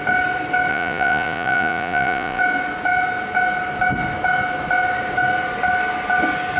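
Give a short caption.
Japanese level-crossing alarm ringing steadily as an Ichibata Electric Railway 3000 series electric train runs past with a rumble of wheels and motors.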